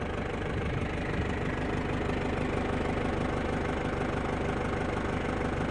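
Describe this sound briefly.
Toyota Land Cruiser 40-series engine idling steadily, heard from underneath at the exhaust pipe.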